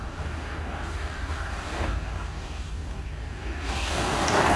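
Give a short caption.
Sea waves breaking on the shore.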